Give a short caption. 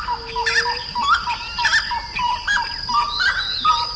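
Many birds calling together.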